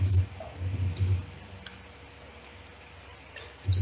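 A few light computer mouse clicks, with some soft low thumps, as chess moves are made on an online board; mostly in the first second and a half, with one more near the end.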